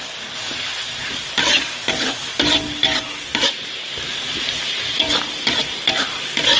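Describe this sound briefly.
Ground chili-and-shallot spice paste sizzling in oil in a pan, being sautéed until fragrant, while a metal spatula stirs it, scraping and knocking against the pan in quick irregular strokes.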